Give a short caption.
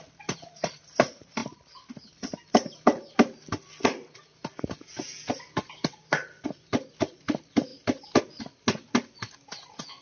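Boiled breadfruit being pounded in a stainless steel bowl with a plastic-wrapped pestle.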